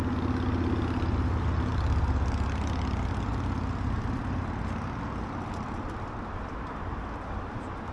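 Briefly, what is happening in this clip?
A motor vehicle passing by.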